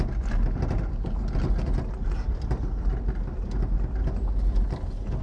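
Vehicle driving on a rough dirt track, heard from inside the cab: a steady low rumble of engine and road, with constant rattles and knocks from the body over the bumps.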